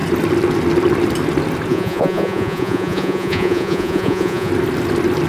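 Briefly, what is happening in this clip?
Mutton simmering in yogurt and oil in an open pressure cooker, bubbling and sizzling steadily.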